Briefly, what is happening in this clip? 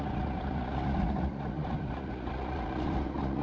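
Cabover semi tractor's diesel engine running.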